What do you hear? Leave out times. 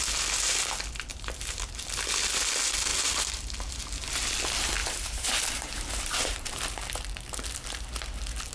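Packaging and a cloth bag being handled.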